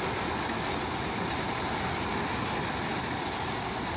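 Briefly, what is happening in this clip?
Combine harvester running as it cuts and threshes standing rice: a loud, steady mechanical noise of engine and working machinery.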